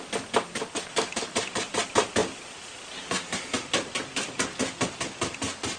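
A 2-inch bristle paint brush dabbing on a stretched canvas: quick taps, about five a second, with a short break about two and a half seconds in.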